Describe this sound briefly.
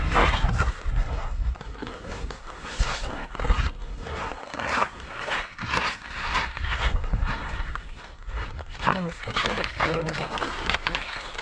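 Crunching and knocking of broken ice and slush as a collapsible mesh fish trap is hooked up through a hole in the ice with a pole and hauled out onto the ice.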